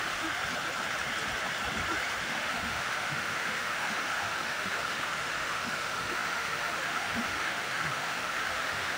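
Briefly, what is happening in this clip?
Steady rush of flowing water from a small river, an even noise with no breaks.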